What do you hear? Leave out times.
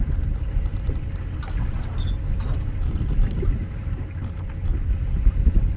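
Low, uneven rumble of wind and light chop on open water around a fishing boat, with a few faint clicks.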